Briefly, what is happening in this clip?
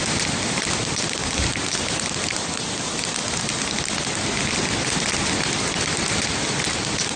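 Campfire crackling and popping in a steady, irregular stream of sharp snaps over a soft hiss.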